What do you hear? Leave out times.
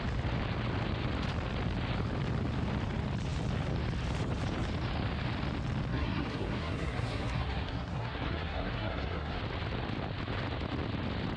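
Harley-Davidson Road King's V-twin engine running at road speed under a steady roar of wind buffeting the microphone.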